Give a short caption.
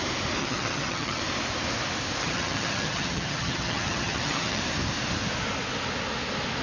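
Steady rush of a large waterfall pouring into a river pool: an even, unbroken wash of falling water.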